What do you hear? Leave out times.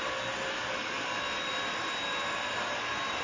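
BISSELL CrossWave wet-dry vacuum running steadily as it vacuums and washes a tile floor: a continuous motor hum with a high, steady whine.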